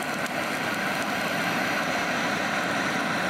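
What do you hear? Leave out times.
Handheld butane torch on a gas canister, its flame hissing steadily as it singes the hair and skin of raw cow legs.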